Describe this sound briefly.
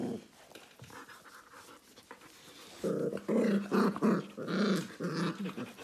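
Puppies play-growling as they tussle.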